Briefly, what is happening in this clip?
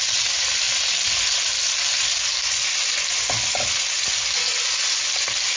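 Mackerel pieces frying in vegetable oil in a pan.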